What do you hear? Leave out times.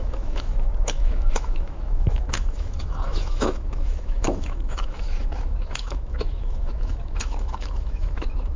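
Close-miked biting and chewing of a pan-fried vegetable pocket pie, with many short crisp crackles from the crust.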